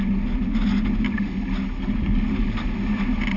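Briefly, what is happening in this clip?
Wind buffeting the microphone and water rushing along the hull of a heeled sailing yacht driving hard through chop in a stiff breeze, a steady loud rumble and hiss.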